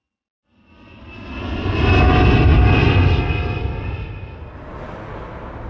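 An aircraft passing over, swelling to a peak about one and a half seconds in and fading away, leaving a steady low rumble of background noise.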